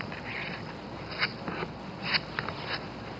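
Hands pressing and smoothing glued fabric onto a cardboard cover. It makes a few soft, brief rubbing sounds over a low hiss.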